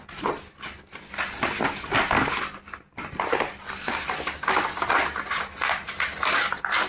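Sheets of stiff invitation paper and card rustling and crackling in short, irregular bursts as they are pulled out and leafed through by hand.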